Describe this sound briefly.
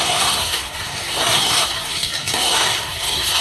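Manual chain hoist being hauled by its hand chain to lift a slung boat hull: steel chain rattling and clinking through the block with a ratcheting click.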